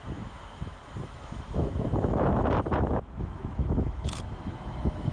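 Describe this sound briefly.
West Midlands Railway Class 350 Desiro electric multiple unit arriving and running past along the platform: wheels rolling on the rails.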